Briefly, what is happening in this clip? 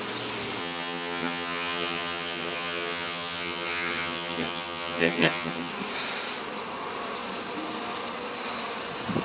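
Honeybees buzzing steadily on a comb frame lifted out of an open hive, the even hum of a dense colony.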